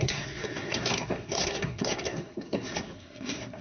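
Irregular metallic clicking and rattling from the old fuel tank's mounting being worked loose by hand with a tool, dying away near the end.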